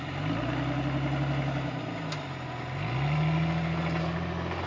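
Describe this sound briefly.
Off-road trial vehicle's engine working hard as it crawls over mud mounds.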